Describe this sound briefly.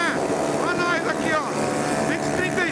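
Yamaha Factor 150's single-cylinder engine running at steady high revs near top speed, its pitch holding even, with wind rushing past.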